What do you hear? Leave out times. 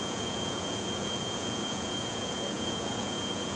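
Fabric-dyeing machinery running in a factory hall: a loud, steady mechanical din with a constant high whine over a low hum, unchanging throughout.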